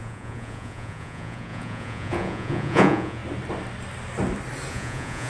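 A steady low hum with a few soft knocks and bumps, the loudest a single thump about two and a half seconds in.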